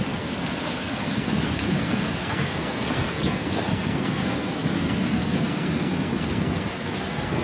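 Steady rain during a thunderstorm, with scattered drops ticking close by and a low rumble of distant thunder underneath.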